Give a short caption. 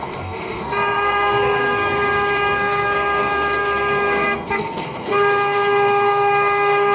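Truck's horn sounding in two long, steady blasts.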